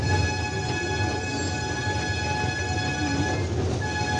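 A train running: a steady low rumble with a steady high whine above it, which breaks briefly a little after three and a half seconds in.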